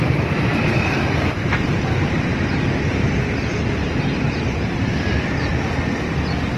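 Steady street background noise with a low rumble, dipping briefly about a second in.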